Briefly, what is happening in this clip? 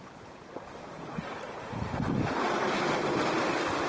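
Sea waves washing in and breaking.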